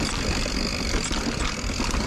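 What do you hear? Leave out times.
Mountain bike, a 2021 Giant Reign Advanced Pro 29, being ridden along dirt singletrack. There is a steady rushing rumble of tyres and air, with scattered sharp clicks and rattles from the bike and trail.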